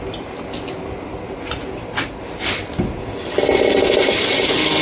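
Butter sizzling as it melts in hot olive oil in a nonstick frying pan: faint scattered ticks at first, then a hissing sizzle that builds from about three seconds in.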